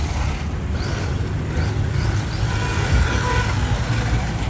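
Small battery-powered toy RC car driving on concrete, its electric motor giving a faint whine about three seconds in, over a steady low rumble of street noise.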